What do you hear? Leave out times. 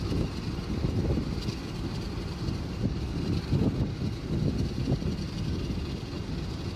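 Class 50 diesel locomotives' English Electric V16 engines running with a deep rumble as the loco-hauled train crawls slowly through the station.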